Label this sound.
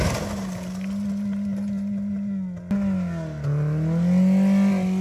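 car engine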